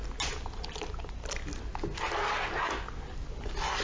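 Homemade liquid soap being stirred in a plastic basin with a plastic utensil: uneven swishing strokes of the foamy mixture, the longest a little past the middle, with small clicks of the utensil against the basin.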